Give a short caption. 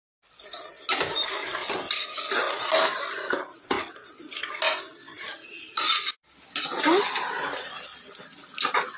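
A metal ladle stirring and scraping chicken masala sautéing in an aluminium pressure cooker, with sharp clinks against the pot and the food frying.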